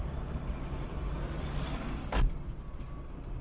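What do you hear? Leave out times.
Case CS 150 tractor engine running under load while pulling a slurry tanker, heard from inside the cab.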